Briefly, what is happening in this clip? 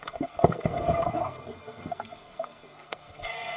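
A scuba diver breathing through a regulator underwater.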